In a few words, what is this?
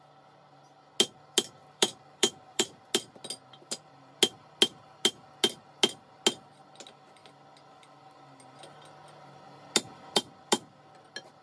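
hammer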